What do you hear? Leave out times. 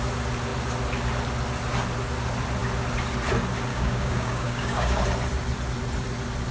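Water spinach sizzling in a hot wok, a steady hiss over a low hum, with a few light knocks.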